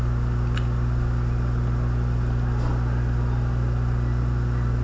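Steady electrical mains hum on the recording, a low buzz with several pitched overtones and no change in level, with two faint clicks about a second and three seconds in.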